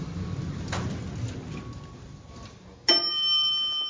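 Dover elevator car levelling at a floor, its low rumble fading out, then about three seconds in a single loud arrival chime strikes and rings on.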